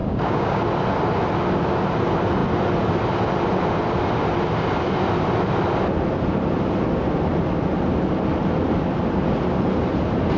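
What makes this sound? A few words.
train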